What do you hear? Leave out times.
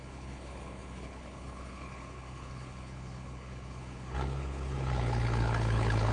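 Tractor diesel engine working hard as the tractor climbs a dirt mound in reverse in two-wheel drive.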